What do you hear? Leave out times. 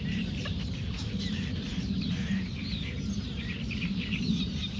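Small birds chirping and calling, many short high calls overlapping throughout, over a low, steady background murmur.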